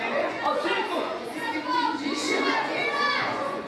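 Several young voices shouting and calling over one another during a youth football match, with a hubbub of chatter from the pitch and touchline.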